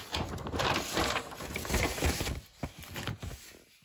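Folded paper instruction sheet being unfolded and spread open by hand, rustling and crinkling. Loudest in the first couple of seconds, then dying down near the end.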